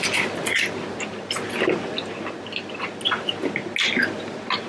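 Close-up chewing of saucy prawns: wet mouth smacks and scattered small clicks, with a couple of louder smacks about two seconds in and about four seconds in.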